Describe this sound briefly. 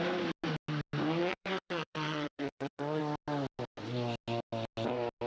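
Rally car engines revving hard through tight bends, one car after another, the revs rising and falling as they brake and accelerate.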